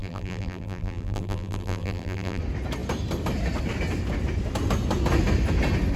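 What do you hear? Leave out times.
Freight train of covered hopper cars rolling past: steady rumble of steel wheels on rail with sharp clicks as the wheels cross rail joints.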